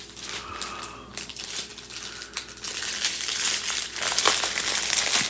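Plastic packaging of a diamond painting kit crinkling as it is handled: the strip of bagged drills and the canvas in its plastic. It crackles on and off, fuller and louder in the second half.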